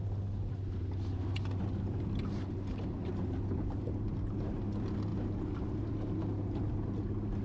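Jet-drive outboard motor running steadily under way, with an even, low engine hum as it pushes a flat-bottom jon boat across the water.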